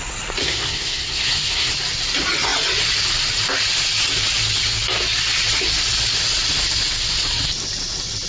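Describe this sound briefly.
Marinated chicken pieces sizzling in hot oil with fried onions in a pan, turned by a spatula that scrapes against the pan several times.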